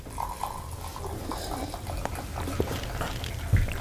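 A man drinking water from a glass close to the microphone: sips and swallows with breaths between them, and a low bump just before the end.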